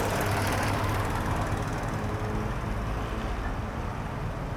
Commuters in early morning
Locaux se dirigeant au travail
Marrakech, Morocco, 13 January, 08:18